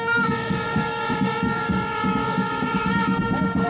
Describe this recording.
Tens of thousands of demonstrators gathered for a final protest, 3 days before the election, in front of the official residence of the corrupt Israeli Prime Minister, Netanyahu. A demonstration that marks 9 consecutive months of popular protest across the country that led to the overthrow of the government. The demonstrators are demanding a change of government, the preservation of democracy and the prosecution of Netanyahu for bribery, fraud and breach of trust.